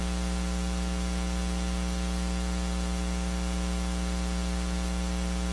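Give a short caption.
Steady electrical mains hum with a buzzing row of higher overtones, unchanging throughout, with no other sound above it.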